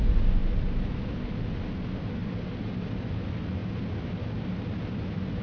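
Rocket-launch rumble following an ignition countdown: a deep, noisy rumble that eases off over the first second or so, then holds steady and low.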